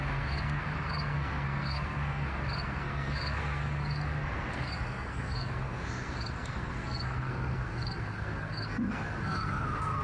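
Crickets chirping in steady, evenly spaced pulses, about two a second, over a faint low hum of traffic. There is a brief knock about nine seconds in, and near the end a distant tone slides down in pitch.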